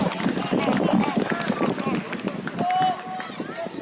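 Footballers shouting and calling to one another across the pitch during play, the words indistinct, with one longer held call about three seconds in.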